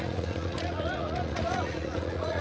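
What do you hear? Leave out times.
A crowd of people talking and calling out at once, over a steady low engine-like hum.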